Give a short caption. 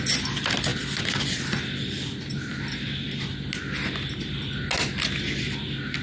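Scissors cutting paper.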